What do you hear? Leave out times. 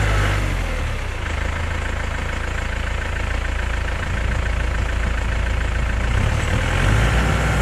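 Tractor engine running steadily while working a rotary tiller.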